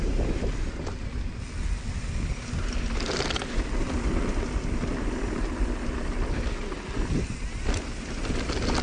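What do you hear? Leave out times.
Wind rushing over the microphone and mountain bike tyres rolling over a dirt trail, with occasional clatters from the bike over bumps.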